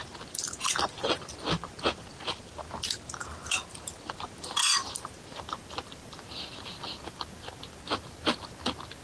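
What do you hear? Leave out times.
A person chewing close to the microphone while eating peas and cottage cheese.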